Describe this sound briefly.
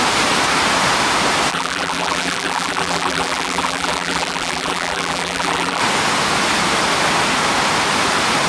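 Steady rushing noise of a coastal ship under way, from water and wind running past the bow, even and unchanging.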